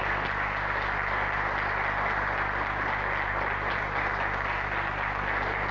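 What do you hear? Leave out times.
Audience applauding steadily. The applause starts suddenly and runs over a faint low electrical hum.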